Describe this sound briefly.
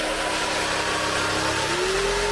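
Corded jigsaw running and cutting through a luxury vinyl floor plank.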